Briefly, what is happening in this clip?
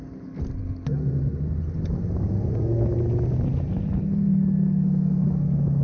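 Bass boat's outboard engine throttled up.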